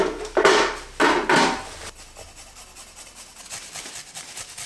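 Carrot being grated on a stainless-steel microplane grater: a run of short, quick rasping strokes in the second half. Before that come a few louder, sharper handling sounds.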